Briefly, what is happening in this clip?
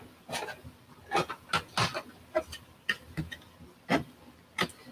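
Baseball cards and a clear plastic card holder being handled: scattered light clicks and rustles.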